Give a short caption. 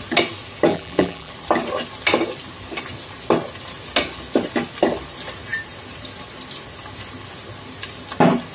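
A spatula scrapes and knocks against a metal pot, stirring onions, green chillies and curry leaves that are sautéing with a faint sizzle.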